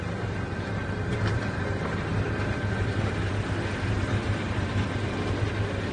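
Duct flange roll-forming machine running, with a steady motor hum and a thin high whine as sheet metal feeds through its forming rollers. There is a faint click about a second in.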